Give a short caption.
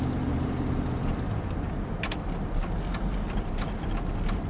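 Tow vehicle's engine and road noise heard from inside the cab while pulling a travel trailer.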